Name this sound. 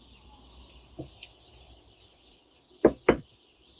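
dishes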